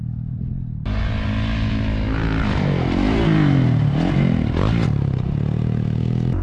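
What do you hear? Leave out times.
Dirt bike engines revving up and down again and again, the pitch rising and falling in repeated sweeps as the bikes are ridden over jumps.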